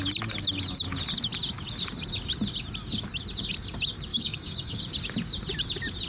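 A group of young domestic chicks peeping without pause, many short, high, falling peeps overlapping each other.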